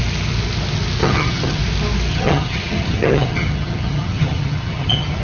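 Metal spoon stirring and scraping through coconut-milk stew in a metal pot, with a few sharp clinks against the pot over a steady hiss.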